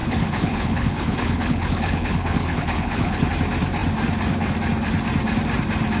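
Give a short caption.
Diesel engine of a Hyundai mini excavator running steadily while the machine digs and dumps soil, with no pauses.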